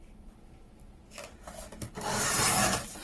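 Sliding paper trimmer's blade drawn along, slicing through a sheet of 200 gsm card: one rasping cut lasting about a second, starting a little past halfway.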